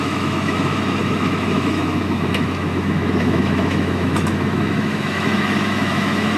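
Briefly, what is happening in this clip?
Diesel crawler dozer spreading dirt fill, with a skid-steer loader working alongside.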